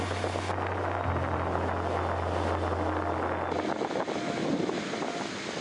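Sea surf breaking on a beach, with wind buffeting the microphone. A steady low hum runs underneath and stops a little before four seconds in.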